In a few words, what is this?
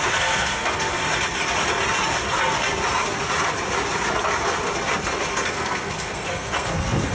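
steam traction engine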